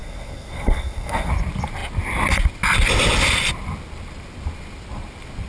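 Handling noise from working a wooden beehive: a knock about half a second in, a quick run of sharp wooden clicks, then a short rustling scrape lasting under a second.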